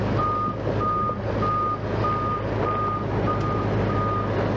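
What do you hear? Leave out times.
A heavy vehicle's engine running steadily.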